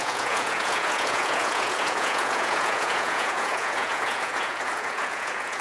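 An audience applauding after a lecture, many people clapping steadily and fading out near the end.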